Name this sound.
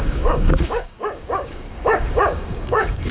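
dog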